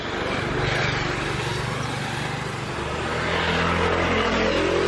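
Small motorbike engine approaching along the road and passing close by, growing louder and loudest about four seconds in.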